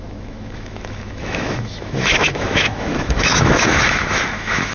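Handling noise from a phone being picked up and moved: scuffing and rubbing against its microphone that starts about one and a half seconds in, grows louder, then cuts off abruptly as the recording stops.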